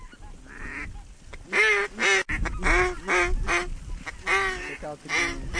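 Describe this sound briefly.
Duck call blown by a hunter.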